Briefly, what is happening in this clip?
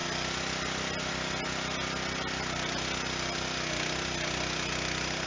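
Small firewood processor's engine running steadily, a constant hum with no rise or fall in loudness.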